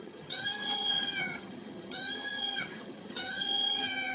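Orange tabby kitten meowing for food: three drawn-out meows, each nearly a second long, with the end of another right at the start.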